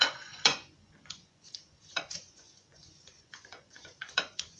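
Spoon mixing raw sausage meat with chopped herbs in a small ceramic bowl: irregular clicks and taps of the spoon against the side of the bowl, a dozen or so spread unevenly through the stirring.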